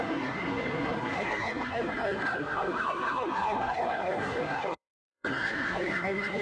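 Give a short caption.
Loud emergency-vehicle siren.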